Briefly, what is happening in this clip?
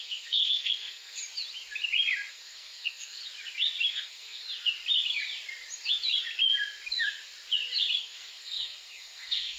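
Several birds chirping and calling, short high notes overlapping throughout.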